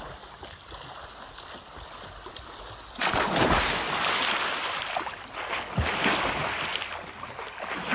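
A person jumping into deep water from a rock: one sudden loud splash a little over three seconds in, followed by churning water and irregular splashes as he swims. Before the jump, only light wind and gently lapping water.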